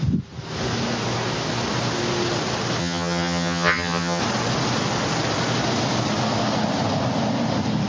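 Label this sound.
circular saw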